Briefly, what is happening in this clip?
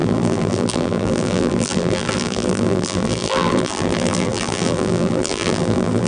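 Icee cream texture slime being kneaded and pressed by hand, giving a scattering of small crackling pops and squishes.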